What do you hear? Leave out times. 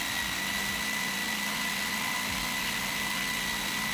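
DeWalt jigsaw running at its lowest speed setting, its Starrett BU214 bi-metal blade sawing through a solid iron bar.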